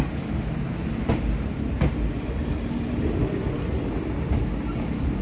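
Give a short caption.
Passenger train coach running on the rails, heard from the open door.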